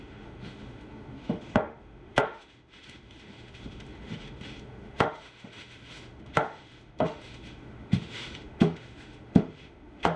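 Wooden rolling pin rolling out dough between plastic sheets on a wooden tabletop, with sharp wooden knocks as the pin strikes the table, about ten in all and coming more regularly in the second half, over a soft rustle of the plastic.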